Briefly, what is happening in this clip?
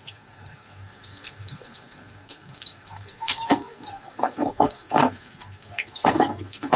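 Gram-flour fritters (bhajiye) deep-frying in hot oil.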